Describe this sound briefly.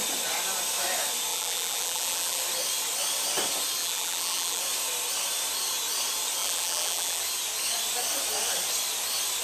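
Parrot AR.Drone quadcopter hovering: the steady high-pitched whine of its four electric motors and propellers, wavering slightly as the rotor speeds adjust.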